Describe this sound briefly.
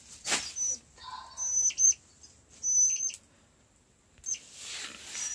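Young chicks peeping.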